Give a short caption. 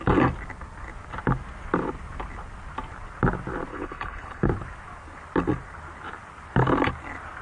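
Choppy lake water lapping and slapping close to the microphone.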